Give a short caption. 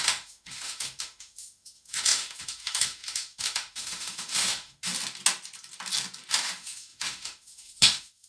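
Loose coins clinking and jingling as a hand rakes through a heap of them in a plastic bowl and picks coins out.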